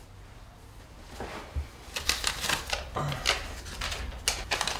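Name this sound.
door lock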